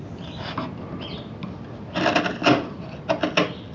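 Hand chisel paring the beech end grain between dovetail tails flush to the baseline: short scraping strokes, faint at first and louder in the second half.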